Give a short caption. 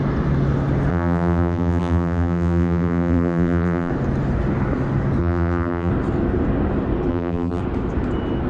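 Steady low engine drone holding one constant hum.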